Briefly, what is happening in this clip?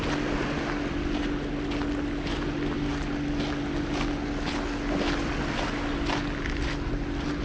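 Footsteps crunching irregularly on damp sand and small pebbles, over a steady low hum.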